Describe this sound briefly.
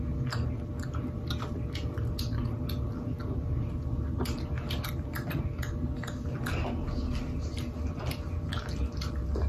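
A child chewing and biting into a piece of sauced chicken.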